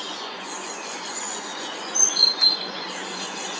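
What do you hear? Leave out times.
Birds chirping and singing, a scatter of short high notes over a steady background hiss.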